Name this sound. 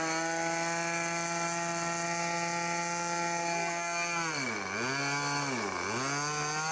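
model airplane engine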